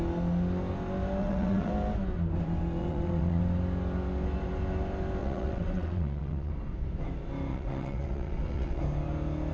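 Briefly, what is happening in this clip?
Ford Escort RS2000's four-cylinder engine heard from inside the cabin, revving hard and climbing in pitch through the gears, with a sudden drop at each upshift.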